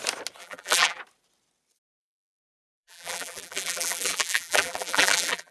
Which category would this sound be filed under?
Sound effects > Objects / House appliances